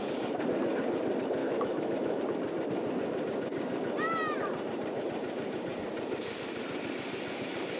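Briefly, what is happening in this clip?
Ride-on miniature live-steam trains running past, their wheels clattering steadily on the track.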